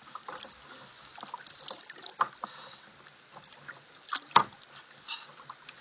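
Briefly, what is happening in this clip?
Irregular light clicks and knocks of fishing tackle being handled aboard a kayak.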